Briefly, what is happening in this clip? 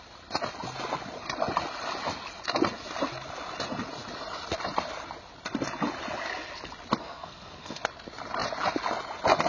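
Water gushing from a pipe outlet into a pond and churning the surface, with frequent irregular sharp splashes as fish leap and drop back into the water.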